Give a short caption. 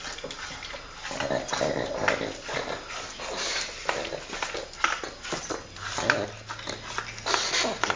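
A pug eating from a small plastic tub on a tiled floor. Irregular clicks, knocks and scrapes come as it licks and noses the tub across the tiles.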